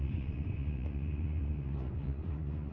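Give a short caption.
Steady low rumble of a Frecciarossa high-speed train running at speed, heard from inside the passenger coach.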